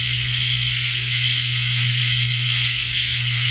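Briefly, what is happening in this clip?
Steady chorus of night insects: a continuous high buzzing hiss, over a low steady hum.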